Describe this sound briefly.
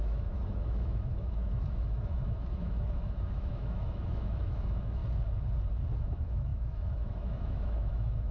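Steady low wind rumble on the microphone of a bicycle-mounted camera riding at about 18 mph, with road-bike tyres running on asphalt beneath it.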